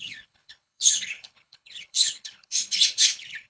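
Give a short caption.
Folded origami paper rustling and crinkling in short, irregular crackles as hands pull open and rework the paper boat.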